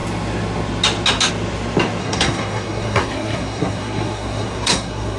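Sharp, light taps of a hand hammer striking a metal chiropractic adjusting instrument held against the lower back: about six irregular taps, the loudest about four and a half seconds in, over a steady room hum.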